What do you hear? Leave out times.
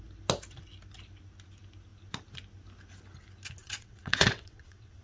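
Small tools and parts being handled in work on a Xiaomi Redmi 8A smartphone: scattered clicks, taps and short scrapes.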